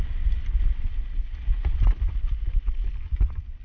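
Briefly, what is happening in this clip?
Mountain bike ridden fast down a loose dirt trail, heard from a bike-mounted action camera: heavy wind buffeting on the microphone, tyres crunching over dirt, and frequent rattles and knocks from the bike over bumps. It starts after a moment of silence.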